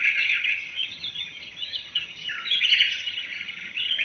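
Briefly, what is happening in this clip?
Many small birds chirping and twittering busily.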